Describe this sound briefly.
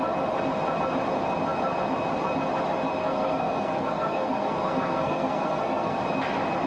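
Kataoka film slitter-rewinder running at about 200 m/min: a loud, steady mechanical noise of rollers and film winding.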